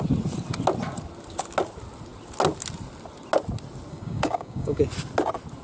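A thick length of green bamboo used as a mallet, striking a thin bamboo peg to drive it into stacked banana-tree trunks: seven even, sharp knocks a little under a second apart.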